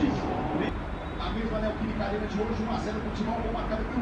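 Football match broadcast playing on a TV: a faint commentator's voice over a steady background of stadium crowd noise.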